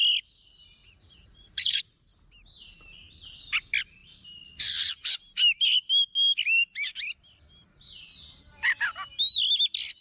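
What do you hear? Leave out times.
Oriental magpie-robin singing loudly in short, varied phrases of clear whistled notes that swoop up and down, one phrase after another with brief pauses between.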